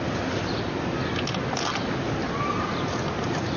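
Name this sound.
hand tool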